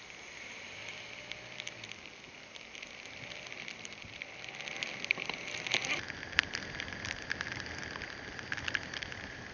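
Rain pattering and ticking on the camera's housing, the drop hits growing denser about halfway through, with a few sharper single taps.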